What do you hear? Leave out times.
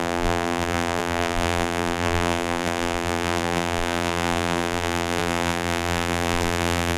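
Ocean surf washing onto a beach in a steady, continuous roar of breaking waves, with low wind rumble on the microphone.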